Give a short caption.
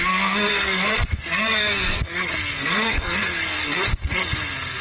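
A 2012 KTM 150 SX single-cylinder two-stroke motocross engine being ridden hard. Its pitch climbs in quick repeated sweeps through the gears and drops off again and again, with a few loud full-throttle stretches and occasional sharp knocks.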